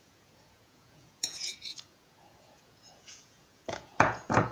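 Cutlery scraping and tapping against a bowl and a small tin can as crumbled ricotta is spooned out: a short scrape about one and a half seconds in, then three sharp taps in quick succession near the end.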